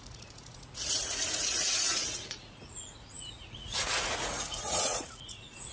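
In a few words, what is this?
pouring grain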